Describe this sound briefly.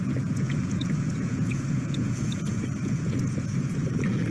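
Shallow stream water flowing and rippling over rocks.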